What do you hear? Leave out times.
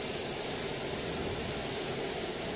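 CNC router running steadily while it creases and cuts a plastic sheet, making a constant machine drone with airy noise.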